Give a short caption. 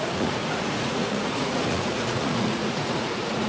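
Steady din of a busy exhibition hall: indistinct crowd chatter blended with the running of 2-rail Hornby Dublo model trains on the layout, no single voice or event standing out.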